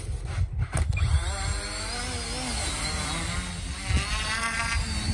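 Twin 950 kV brushless electric motors with propellers on a remote-control raft, buzzing, their pitch rising and falling as the throttle is worked for differential-thrust steering. The pitch climbs sharply about three and a half to four and a half seconds in.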